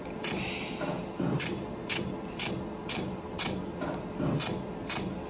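Laser hair removal device pulsing, a sharp click about twice a second at a steady rate, with a brief faint hiss about half a second in.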